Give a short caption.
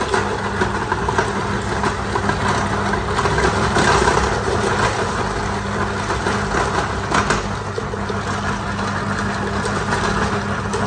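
Cast-iron No. 32 meat grinder, belt-driven by an electric motor, running steadily with a constant motor hum while it grinds whole fish heads and bones through its auger, with scattered crackles.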